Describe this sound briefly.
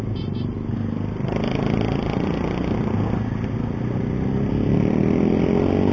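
Keeway CR152 motorcycle's single-cylinder engine running in traffic.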